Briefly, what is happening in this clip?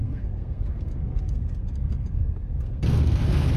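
Road noise inside a moving car.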